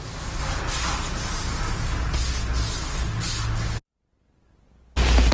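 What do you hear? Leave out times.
Hands rubbing and kneading an oiled shin and ankle, a soft skin-on-skin swishing.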